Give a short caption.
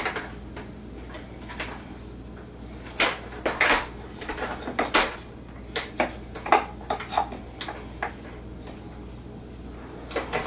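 Irregular clacks and knocks of baby toys on plastic high-chair trays: wooden peg-puzzle pieces and a plastic pop-up toy's balls and buttons, struck and handled by the babies, sometimes several in quick succession.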